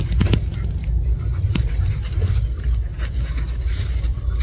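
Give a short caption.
Two small dogs play-fighting and wrestling on grass: scuffling and rustling with scattered short clicks, over a steady low rumble.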